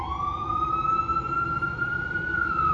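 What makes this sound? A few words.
fire engine siren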